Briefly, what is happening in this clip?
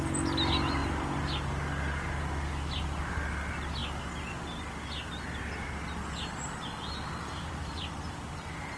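Birds calling and chirping around a pond: many short, high chirps from several small birds throughout, over a steady low hum.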